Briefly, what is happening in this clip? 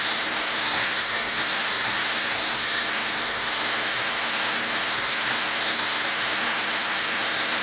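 Waterfall spilling over stepped rock ledges: a steady, even rush of falling water that does not change.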